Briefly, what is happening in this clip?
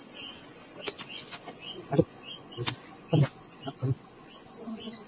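Steady high-pitched insect chorus of crickets or cicadas, with scattered light clicks and knocks.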